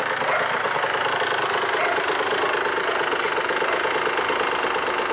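Suzuki TS200R enduro motorcycle's single-cylinder two-stroke engine running steadily at idle, a rapid even beat of firing pulses.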